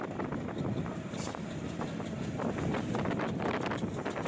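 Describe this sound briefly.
Passenger train running at speed, heard from an open carriage doorway: a steady rumble and rattle of the carriage on the track, with wind buffeting the microphone.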